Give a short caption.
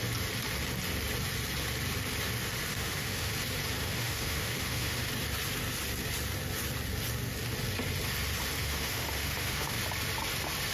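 Udon noodles, onion and tuna sizzling in a non-stick frying pan, over a steady low hum.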